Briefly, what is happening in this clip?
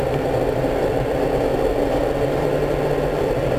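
Rally car engine heard from inside the car, driven hard along a gravel road, its note stepping up and down as it works through the gears.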